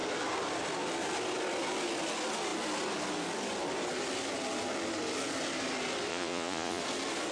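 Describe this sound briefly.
A field of USAC sprint cars racing together, their 410-cubic-inch V8 engines making one steady, unbroken noise.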